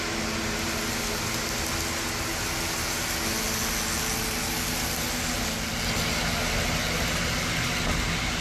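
Märklin Z-scale Union Pacific PA1 model diesel locomotive running on its track: a steady hum from its small electric motor and running gear, with a low rumble of the wheels on the rails.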